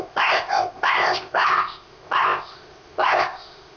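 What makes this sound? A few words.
dog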